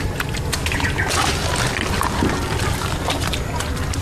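Irregular wet slaps, squelches and small splashes of hands working through mud and shallow water while feeling for fish.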